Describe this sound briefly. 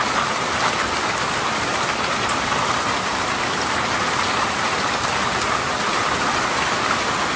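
Steady rain falling, an even patter of drops with a few louder single drops now and then.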